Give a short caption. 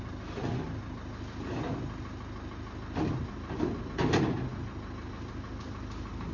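Flatbed tow truck's engine idling steadily, with several sharp metallic knocks and clanks as its loading ramps are handled.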